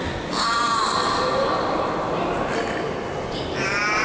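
Beluga whale calling in air with its head raised above the water: two calls that bend in pitch, the first about half a second in and lasting about a second, the second beginning near the end.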